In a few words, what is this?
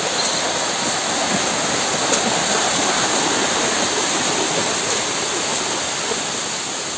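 river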